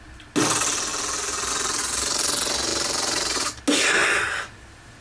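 A rapid drumroll-like rattle for about three seconds, then a sharp crash that dies away within a second, a build-up to a score reveal.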